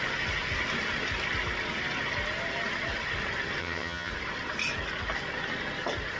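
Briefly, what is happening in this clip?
Onions and tomato sauce sizzling steadily in a wide frying pan while a wooden spatula stirs them.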